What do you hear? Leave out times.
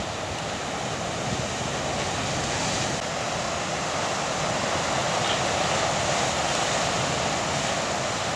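Ocean surf breaking.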